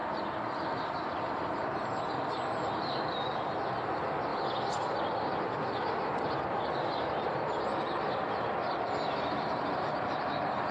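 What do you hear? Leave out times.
Boeing 737-300's CFM56 turbofan engines heard from the ground as the airliner flies overhead on approach to land: a steady, wide rushing jet noise that grows gradually louder.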